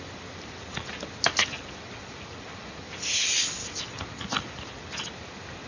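Trading cards being handled on a cloth-covered tabletop: a few light taps and clicks of card edges, a short sliding rustle of a card about three seconds in, then a couple more taps.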